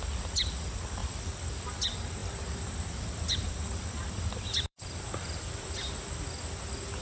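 Steady high-pitched insect chorus from the summer meadow, with a short falling chirp about every second and a half and a low wind rumble underneath. The sound cuts out completely for an instant about four and a half seconds in.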